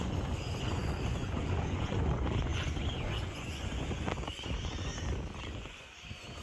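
Radio-controlled off-road buggies racing, their motors revving up and falling back as they drive around the dirt track, with wind buffeting the microphone.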